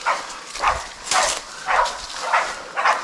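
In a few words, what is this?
dog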